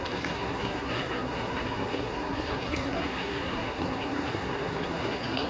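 A person chewing a bite of boneless chicken wing with the mouth closed: faint, scattered small wet mouth clicks over a steady low room hum.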